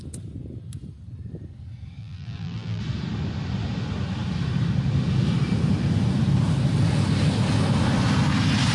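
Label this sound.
jet airliner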